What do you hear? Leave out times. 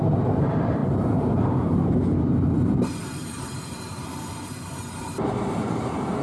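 Steady rumble and rattle of a moving double-stack freight train, heard from aboard a well car.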